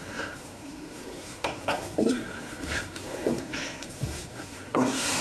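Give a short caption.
Wooden rolling pin rolling out small gol gappe dough rounds on a stone counter: faint rubbing with irregular knocks of the wood against the stone.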